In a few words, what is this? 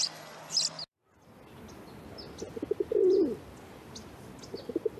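sparrow, dove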